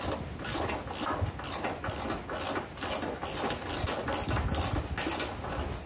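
Hand socket ratchet clicking in a steady run of strokes, about three a second, as a bolt on a garden tractor's frame is turned.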